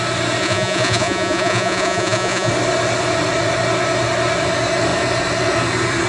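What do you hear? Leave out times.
One-transistor regenerative radio receiver hissing through its speaker while being tuned, with a low steady hum.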